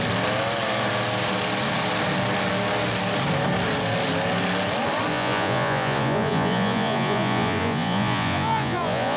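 Demolition derby cars' engines revving hard, their pitch rising and falling unevenly throughout.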